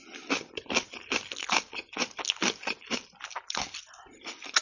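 Close-miked chewing of crunchy napa cabbage kimchi: irregular wet crunches and mouth clicks, several a second.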